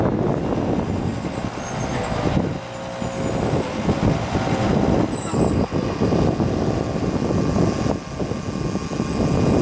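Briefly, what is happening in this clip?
12-volt electric fluid-extraction pump running, sucking used CVT fluid up a hose from the transmission, amid irregular clattering noise.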